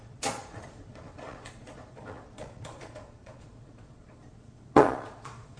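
Hand screwdriver turning small screws into the metal brackets of a car-stereo dash kit, with faint scattered clicks and scrapes. About four and a half seconds in, a sharper knock as the screwdriver is set down on a wooden table.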